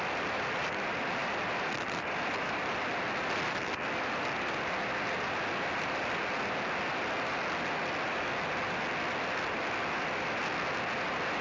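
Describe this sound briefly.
Drake SW8 shortwave receiver hissing with steady static in upper-sideband mode on a quiet channel, no voice on the frequency, with a faint steady whistle underneath.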